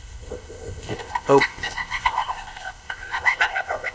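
Spotted hyenas squeaking: runs of short, high, arched squeals, one group about two seconds in and a quicker run of about six near the end.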